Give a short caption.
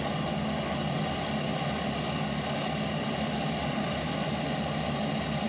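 Avro Shackleton MR3's Rolls-Royce Griffon piston engines running on the ground, turning contra-rotating propellers.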